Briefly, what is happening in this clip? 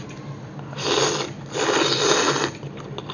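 Close-up mouth sounds of a person chewing and biting on spicy instant noodles and firm petai beans, with small clicks of a spoon and chopsticks against the bowl.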